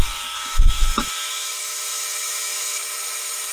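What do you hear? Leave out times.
Milling machine cutting the steel body of a ball-turning tool with an end mill.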